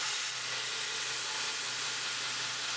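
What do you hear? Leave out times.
Belt grinder grinding an AEB-L stainless steel knife blank: a loud, steady, harsh hiss of the abrasive belt on the steel.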